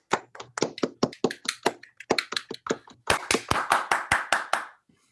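Applause from a small audience: separate hand claps from a few people, heaviest about three to five seconds in, then dying away.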